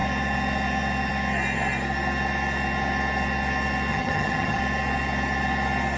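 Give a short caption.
Kubota BX23S compact tractor's three-cylinder diesel engine running steadily while its backhoe is worked, with a steady whine over the engine.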